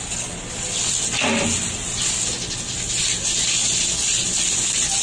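Water spraying from a garden hose onto dry dirt ground, a steady hiss. There is one brief, sharp, louder sound about one and a half seconds in.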